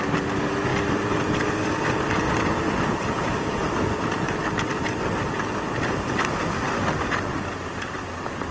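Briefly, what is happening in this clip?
Yamaha YZF600R Thundercat sport bike on the motorway: steady wind and road noise with the faint note of its inline-four engine underneath.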